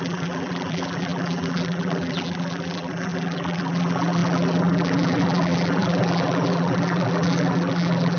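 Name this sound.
drone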